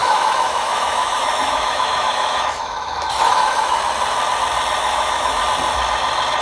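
Hydraulic system of a radio-controlled Palfinger loading-crane truck running steadily as its stabiliser legs are driven down to the ground, easing off briefly about two and a half seconds in.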